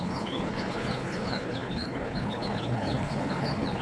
Montréal: Ave. Christophe-Colomb - Sidewalk Birdsong
a bird battling the traffic
16 May 2010, 16:01